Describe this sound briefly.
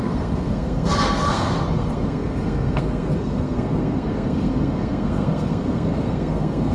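Steady city traffic noise of an open urban square, a continuous low rumble from passing vehicles.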